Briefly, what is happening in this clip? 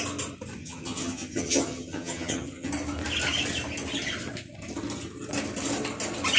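A flock of caged budgerigars chattering, a steady run of quick, high chirps and warbles.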